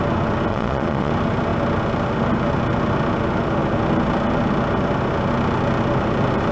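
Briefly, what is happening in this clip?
Steady hum and rumble heard inside a car's cabin as it idles along at a crawl, with no distinct knocks or changes.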